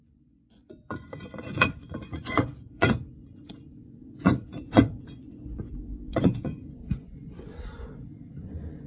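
Cast-iron firebox grate bars being set back into a stove, a series of about seven sharp metallic clinks and knocks, then quieter handling.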